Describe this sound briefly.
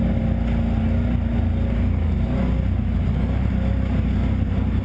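ATV engine running steadily as the quad is ridden along a dirt trail, heard close from the handlebars.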